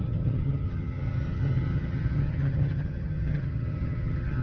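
Small speedboat's engine running steadily at speed, a constant drone with no change in pitch.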